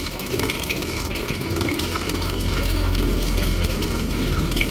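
Aquarium water running steadily, trickling and bubbling over a low hum, as from the tank's filter or air pump.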